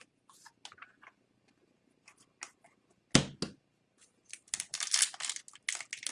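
Hands handling hockey cards and foil card packs: light clicks and rustles, a single knock about three and a half seconds in, then dense crinkling of a foil card pack wrapper being handled and opened near the end.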